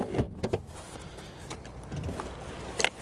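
A few light clicks and knocks with faint rustling from the rear seat and boot trim of a Renault Captur being handled, with two sharper clicks near the start and another about two and a half seconds in.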